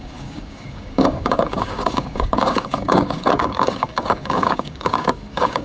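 Petrol filler cap of a 1988 Rolls-Royce Silver Spirit being fitted back into the filler neck by hand: a run of irregular clicks and knocks, starting about half a second in.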